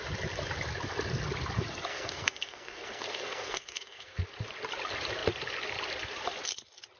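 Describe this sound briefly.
Gorge stream running over rocks, a steady rush of water with occasional sharp clicks.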